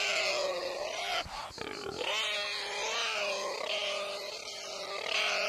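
Pig squealing and grunting: a continuous run of high, wavering squeals.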